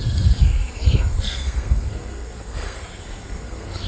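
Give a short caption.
Outdoor ambience: a gusting low rumble of wind on the phone's microphone, with birds chirping now and then.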